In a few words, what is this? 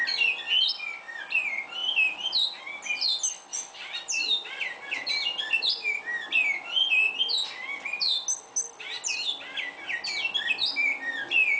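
songbird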